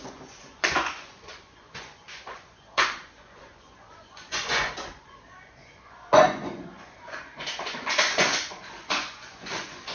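Kitchen clatter from the next room: dishes, a plastic tub and cupboard doors knocking at the sink while grapes are being washed. Scattered knocks come throughout, with a sharp bang a little after halfway.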